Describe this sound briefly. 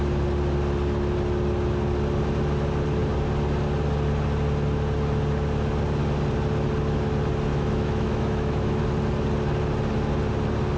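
Cessna 172's piston engine and propeller running steadily in flight, a constant-pitch drone with a rush of air underneath.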